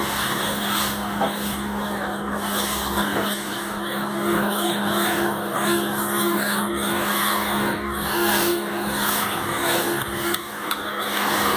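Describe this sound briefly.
Evinrude 90 outboard motor running steadily with the boat underway, mixed with the rushing and splashing of the wake.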